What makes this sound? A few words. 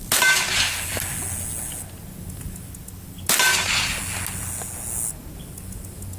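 pistol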